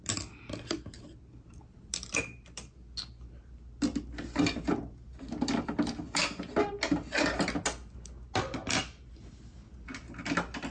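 Small makeup items being rummaged through and handled: irregular, closely spaced clicks and clatter, with a few sharper knocks in the middle.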